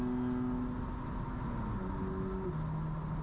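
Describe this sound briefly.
BMW M4 Competition's twin-turbo inline-six running steadily at cruise, over continuous tyre and road noise.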